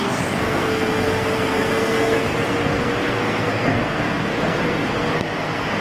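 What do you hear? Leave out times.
JLG 1255 telehandler's diesel engine running as the machine drives past on wet pavement, blended with a steady wash of road traffic noise.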